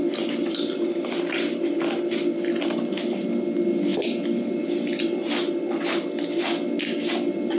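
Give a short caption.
A person chewing and eating, with scattered wet mouth smacks and small clicks. A steady low hum runs underneath.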